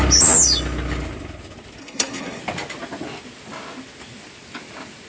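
Hauling truck's engine running, dying away about half a second in. A short, high, falling whistle sounds just before it fades. Then come scattered small clicks and clinks of wire and the steel tyre chain being handled as the chain is tied onto the wheel.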